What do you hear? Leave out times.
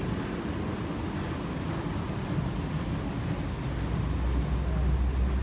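Karcher CBC rollover car wash in its brush wash: rotating foam brushes sweeping a car's body under running water, a steady rushing wash sound.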